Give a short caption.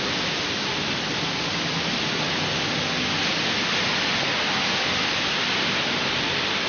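Heavy tropical rain pouring down in a steady, dense hiss.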